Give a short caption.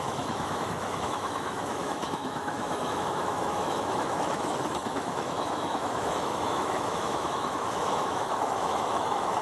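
Indian Railways passenger coaches running through at line speed close by.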